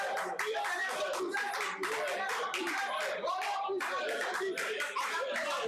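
Hands clapping in a fast, uneven stream, with voices going on over the clapping.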